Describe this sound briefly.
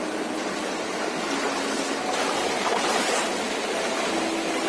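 Shallow river water running steadily.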